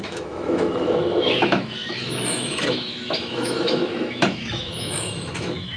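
Light clicks and creaks from a Land Rover's throttle linkage (pedal, return spring, cable and carburettor lever) being worked, with raucous birds chattering and chirping in the background.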